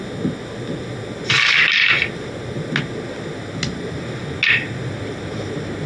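Small hard garnish pieces, whole nuts and fresh cranberries, being handled and set in place by hand: a short clattering rattle about one and a half seconds in, then three single light clicks.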